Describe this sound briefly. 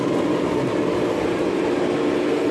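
Steady mechanical din of radio-controlled model trucks and construction machines running.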